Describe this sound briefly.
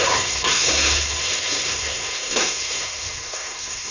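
Raw basmati rice frying in oil in an aluminium pressure cooker: a steady sizzle.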